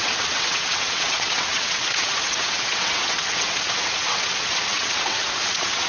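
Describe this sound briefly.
Steady rain falling: a continuous even hiss dotted with small drop ticks.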